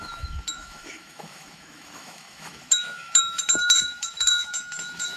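A small bell on a cow's collar clinking as the cow moves. It is faint at first, then from about two and a half seconds in it rings out with quick, irregular strikes.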